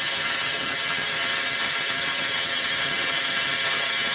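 AC TIG welding arc on aluminum, burning steadily as the bead is run: an even buzzing hiss.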